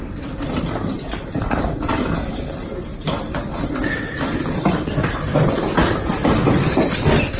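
A tortoiseshell kitten's paws and a small toy ball pattering and tapping on a wooden parquet floor: quick, irregular light knocks as the kitten scampers and bats the ball.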